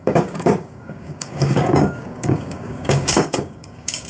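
Metal clamps clanking and rattling as they are handled and taken off a glued wooden jig: a string of irregular knocks and jingles.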